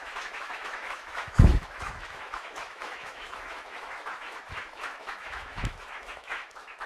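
Audience applauding, a dense patter of many hands clapping that thins out near the end. Low thumps come about one and a half seconds in, the loudest sound here, and again about five and a half seconds in.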